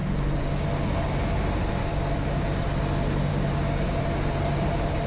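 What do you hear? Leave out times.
Cabin noise of a light single-engine propeller plane: the piston engine and propeller drone steadily, with the engine note changing pitch a few times.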